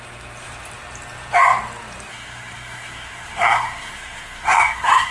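A dog barking: four short barks, spaced out, the last two in quick succession near the end.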